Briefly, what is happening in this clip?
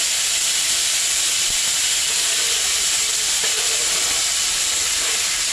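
Chopped onion, scallion, tomato, thyme and peppers sizzling in hot oil in a stainless steel pot, the sizzle starting suddenly as they hit the oil.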